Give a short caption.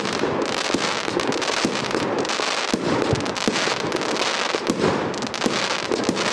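Multi-shot consumer firework cake firing.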